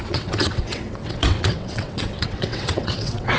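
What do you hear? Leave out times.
Clay poker chips clicking together as they are handled and riffled at the table, a run of light irregular clicks with a few sharper ones.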